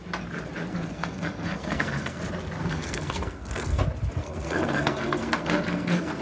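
A bicycle being ridden, with a rapid mechanical clicking and rattling and scattered sharp knocks.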